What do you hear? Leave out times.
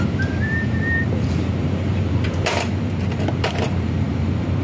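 Steady low hum with a few sharp metal clicks as a screwdriver tightens a supply cable onto a welding machine's terminal.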